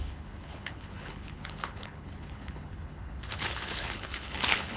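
Clear plastic packaging of a suit set crinkling as it is handled: faint scattered crackles at first, then louder, denser rustling from about three and a half seconds in.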